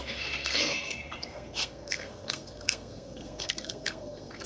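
A person chewing oxtail close to the microphone: irregular sharp wet clicks and smacks of the mouth.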